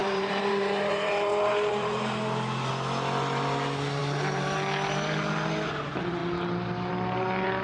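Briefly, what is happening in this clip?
Race cars' engines under hard acceleration on a circuit, their pitch climbing and dropping back at gear shifts, with more than one engine heard at once.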